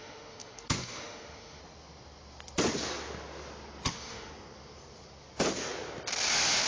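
Fireworks going off: four sharp bangs a second or two apart, each trailing off in an echoing tail, then a loud rush of noise lasting about a second near the end.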